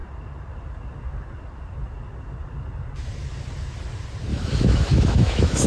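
Wind rumbling on the microphone outdoors, low and steady at first, then gusting louder and more unevenly in the last second or two.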